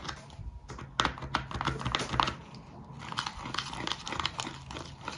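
Spoon stirring and mashing thickening slime in a plastic measuring cup: irregular scraping, clicking and squishing in short clusters.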